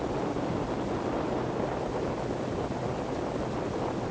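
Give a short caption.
Ski boat under way at steady speed: its engine hum under the rush of water and barefoot spray, with wind buffeting the microphone.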